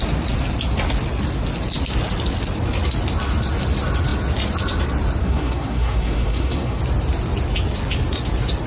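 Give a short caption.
Running water splashing and dripping into the stone basin of a shrine's hand-washing fountain (temizuya): a steady wash of water with frequent sharp drips.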